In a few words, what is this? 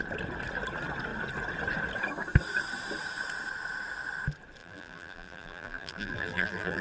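scuba bubbles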